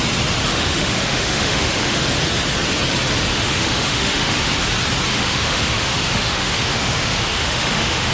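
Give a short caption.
Steady rush of water from a waterfall and the shallow stream running over the rocks below it, an even hiss with no break.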